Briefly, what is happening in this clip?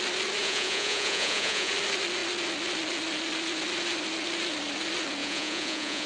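Motorcycle engine running hard at road speed.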